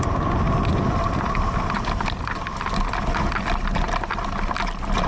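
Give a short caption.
Mountain bike ridden fast over a rough gravel and dirt track, picked up by a handlebar-mounted action camera.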